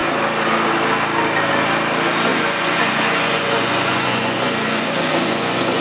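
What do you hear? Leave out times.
Commercial walk-behind lawn mower's engine running steadily under load as it cuts grass, passing close to the microphone.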